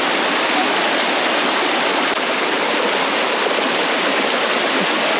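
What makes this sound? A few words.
stream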